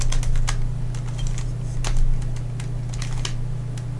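Plastic clicks and clacks of a MoYu Redi Cube's corners being turned by hand, in quick irregular groups. A steady low hum runs underneath.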